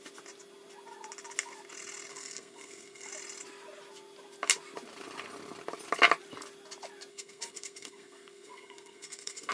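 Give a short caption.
Pencil scratching and tapping on paper during sketching, with scattered sharp clicks, over a steady low hum.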